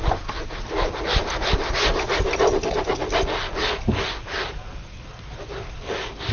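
Cloth rubbed back and forth over a boat's smooth fiberglass deck in a run of quick, rhythmic swishing strokes, with a soft low thump near the end.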